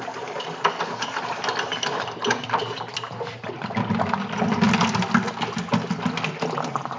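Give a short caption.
Water gushing and splashing out of the element port of an undrained electric water heater tank as the old heating element is unscrewed, pouring into a bucket below.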